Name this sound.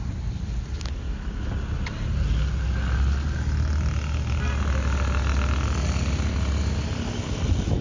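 car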